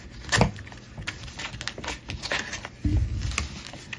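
A folding knife cutting through blue painter's tape wrapped around a card holder, with paper rustling and small scrapes and clicks as the package and note are handled. A sharp rip comes about half a second in, and a louder rustle about three seconds in.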